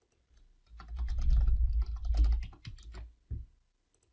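Typing on a computer keyboard: a quick run of keystrokes lasting about two seconds, with a dull low thud under the key presses, then one heavier single key press near the end.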